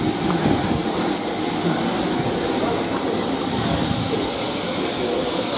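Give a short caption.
A steady hiss of steam from the standing LNER B1 steam locomotive no. 61306 Mayflower, with indistinct voices in the background.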